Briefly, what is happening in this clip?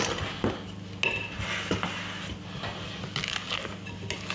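A wooden spoon knocking and scraping against a glass mixing bowl as sieved flour is stirred into sponge-cake batter.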